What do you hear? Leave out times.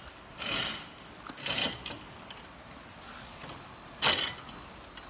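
Hand lever hoist ratcheting in short, irregular strokes as it tightens a steel wire rope around the furnace's wooden lining form.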